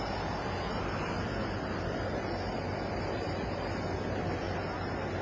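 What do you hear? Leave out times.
Steady wind and sea noise over the low, even drone of a vessel's engines at sea.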